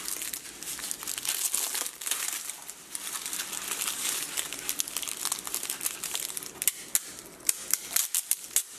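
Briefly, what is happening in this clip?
Clear plastic protective wrap being pulled and peeled off a replacement phone screen-and-frame assembly, crinkling and crackling.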